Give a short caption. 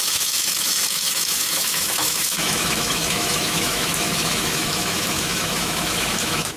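Loud, steady hiss from the gas stove with sausages heating in a square pan.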